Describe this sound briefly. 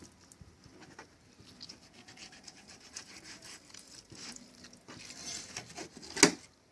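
Fillet knife scraping along a plastic cutting board as it slides between skin and flesh to skin a king mackerel fillet.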